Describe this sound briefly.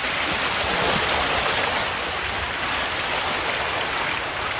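Sea waves washing against a rocky shore: a steady rush of surf that swells and eases.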